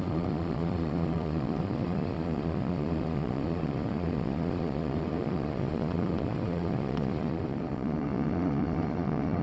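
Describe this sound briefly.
Steady cabin roar of an Airbus A321 airliner at altitude: jet engine and airflow noise heard from a window seat.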